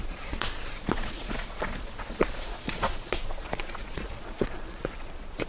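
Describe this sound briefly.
Mountain bike riding over a rocky trail, heard from a mounted camera: a steady rustling rumble of tyres on dirt and stone with many scattered sharp clicks and knocks from the bike.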